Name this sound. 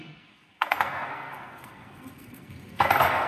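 cymbals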